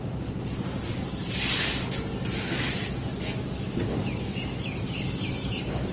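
Hand handling of an electric motor's cast end shield on a wooden workbench: two short scraping rustles about one and a half and two and a half seconds in, over a steady low hum, with faint chirps later on.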